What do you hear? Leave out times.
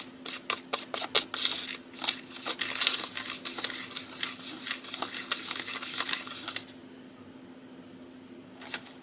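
Small plastic spoon stirring and scraping candy powder and syrup in a plastic tray.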